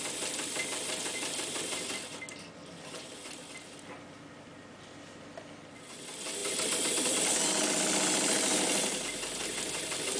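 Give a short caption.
Jones 104 electric sewing machine running and stitching through folded fabric, its speed changing.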